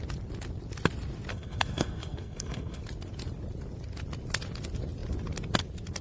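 Paper burning and crackling: irregular sharp snaps and ticks over a steady low hiss.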